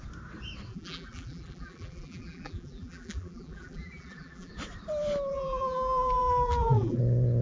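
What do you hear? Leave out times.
A cat's threat yowl.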